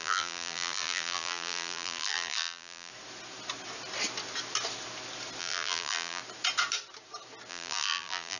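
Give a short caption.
Metal film insert and box body of a Zeiss Ikon Box Tengor 54/2 box camera being handled: irregular clicks, clacks and light rattles as the insert is moved in and out of the box, with several sharp snaps spread through and a few short quiet stretches.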